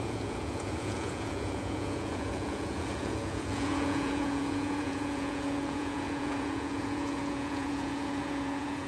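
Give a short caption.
Sugarcane harvester and the tractor running alongside it, engines running steadily under load while the harvester cuts standing cane.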